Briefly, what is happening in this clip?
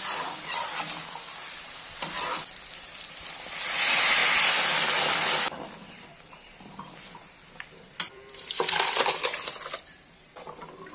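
Masala-coated chicken pieces sizzling in oil in a kadai, with a steel spatula scraping and knocking against the pan as they are stirred.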